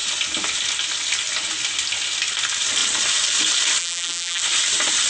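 Chopped onions sizzling as they fry in hot oil with a tempering of mustard seeds, curry leaves, chillies and garlic in a metal kadai, with a steady hiss full of small crackles and the scrape of a wooden spatula stirring them. The sizzle grows a little louder about halfway through.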